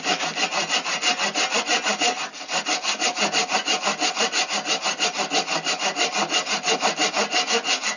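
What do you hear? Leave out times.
Handsaw cutting through a wooden yo-yo blank, a steady rasping with a fast even pulse, parting the turned piece off the blank.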